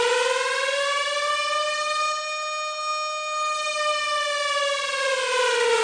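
A siren wail: one long tone that slowly rises in pitch to a peak about halfway through, then slowly falls again.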